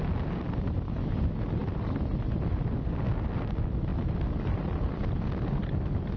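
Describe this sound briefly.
Wind buffeting the microphone while riding, a steady loud rushing noise heaviest in the low end.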